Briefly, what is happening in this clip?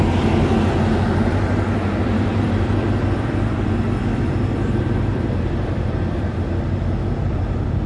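WDP4D diesel-electric locomotive's 16-cylinder EMD two-stroke engine under power, pulling out past at close range.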